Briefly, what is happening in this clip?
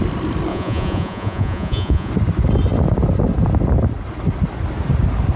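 A motorbike riding through city streets, heard from on the bike: engine running under a heavy, fluttering rush of wind on the microphone, with passing traffic around it.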